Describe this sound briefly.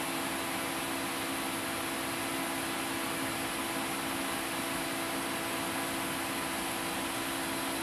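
Steady machine hum with two strong low tones and fainter higher tones over an even hiss, unchanging throughout, like cooling fans or ventilation running.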